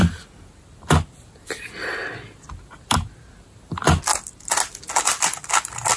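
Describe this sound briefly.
Plastic twisty puzzle, a Dayan TengYun V2 M magnetic 3x3 speedcube, clicking fast and irregularly as its layers are turned during a timed solve.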